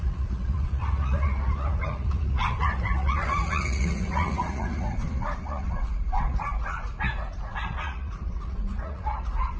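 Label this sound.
dog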